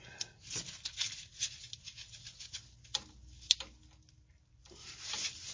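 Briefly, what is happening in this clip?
Rustling and scattered clicks as gloved hands handle a foil-wrapped wiring harness and its plastic clip.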